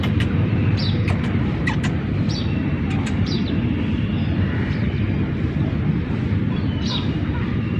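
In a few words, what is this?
bird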